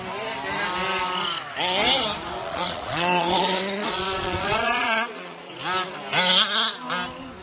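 Radio-controlled 4WD race cars running on a dirt track, their motors whining up and down in pitch as they accelerate and brake. A few sharp clattering hits come near the end.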